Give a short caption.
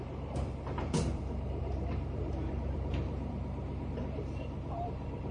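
Boat engine idling steadily.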